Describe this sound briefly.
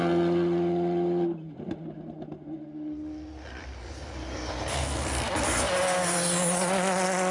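Rally car engines revving hard as the cars drive the stage.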